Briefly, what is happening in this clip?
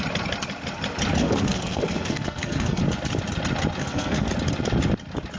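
Vintage single-cylinder stationary engine running steadily, with an even, rapid firing beat.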